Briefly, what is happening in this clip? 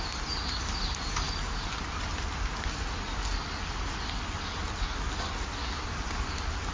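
Portable gas grill burners hissing steadily.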